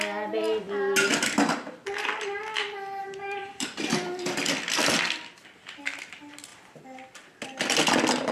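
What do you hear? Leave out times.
Wooden and plastic toy trains clacking against each other as they are gathered up by hand and dropped into a plastic storage bin, in a run of uneven clatters.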